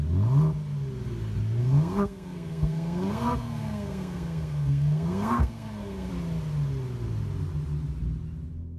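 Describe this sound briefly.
Kia Stinger GT's 3.3-litre twin-turbo V6 breathing through a Kinney's Street Demon performance exhaust, free-revved from idle again and again: each blip rises sharply in pitch and drops back.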